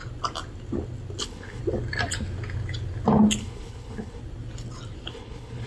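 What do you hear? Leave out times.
A person chewing food close to the microphone, with small wet mouth clicks scattered through.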